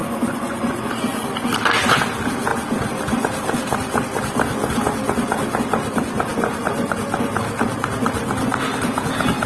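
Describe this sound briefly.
A fingertip rubbing along the lines of a paper book page, a long run of small rapid ticks.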